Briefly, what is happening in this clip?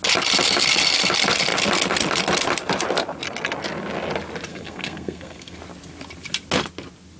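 Camera being picked up and repositioned after falling.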